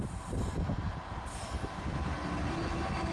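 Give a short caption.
Freightliner Class 66 diesel locomotive passing at the head of a container freight train.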